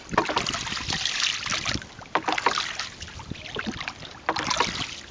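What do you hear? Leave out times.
Water splashing and rushing against a small boat's hull as it moves through shallow water, in irregular surges.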